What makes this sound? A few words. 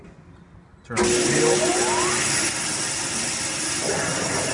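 grinder motor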